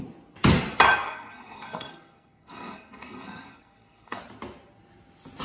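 Kitchen clatter: a ceramic plate and metal utensils knocked down onto a wooden cutting board, several sharp knocks and clinks, the loudest about half a second in. Near the end, a fork and tongs scrape and stir pasta in a stainless steel skillet.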